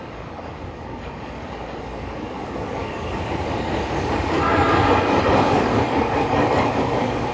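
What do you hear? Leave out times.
E231 series 1000 electric multiple unit passing through the station, its wheels running over the rails with a repeated pounding from badly flat-spotted wheels, the flats it is being sent to have trued.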